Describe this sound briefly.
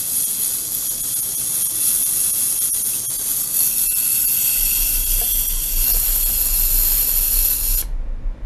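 Hissing spray from a handheld bottle with a green nozzle, aimed into a water tray. It comes in two bursts.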